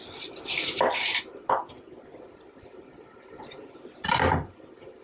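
Chef's knife slicing through an onion and knocking twice on a wooden cutting board about a second in, then a louder thump a little after four seconds.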